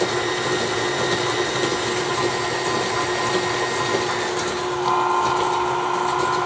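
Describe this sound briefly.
KitchenAid stand mixer running steadily, its flat beater churning creamed butter, sugar and egg batter in a stainless steel bowl.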